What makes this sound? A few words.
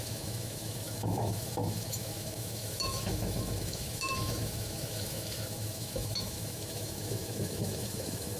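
frying oil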